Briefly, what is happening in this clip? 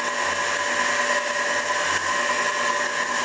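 Värnamo metal shaper running steadily: a constant mechanical whine from its motor and ram drive, holding a few steady pitches over a hiss, with no change through the stretch.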